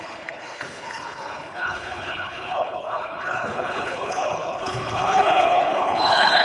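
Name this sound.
basketball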